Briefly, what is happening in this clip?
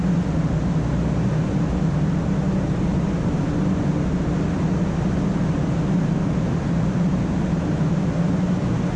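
Steady running noise inside the passenger cabin of a 500-series Shinkansen: an even low hum over a rushing wash of air and rail noise.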